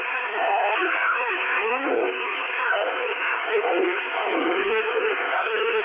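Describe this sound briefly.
Shortwave broadcast of LRA36 Radio Nacional Arcángel San Gabriel on 15476 kHz received in upper-sideband mode through a Tecsun PL-368's speaker: thin, narrow-band programme audio half buried in steady hiss and static from a weak long-distance signal.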